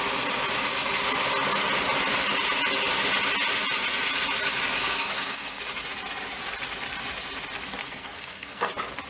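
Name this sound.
sizzling pan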